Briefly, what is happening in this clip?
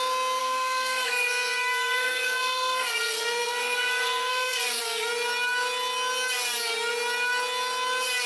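Corded electric hand planer running with a steady high whine, its pitch dipping briefly several times as the blades bite into a block of wood.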